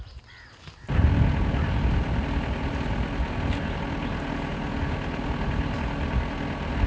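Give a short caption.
Outdoor ambience with a few sharp clicks and faint bird calls.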